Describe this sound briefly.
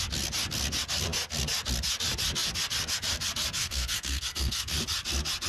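Hand-sanding rust off the steel rear quarter panel of a Ford Cortina Mk4 with a small piece of sandpaper: rapid back-and-forth rubbing strokes.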